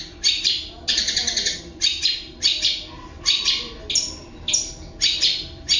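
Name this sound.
shrike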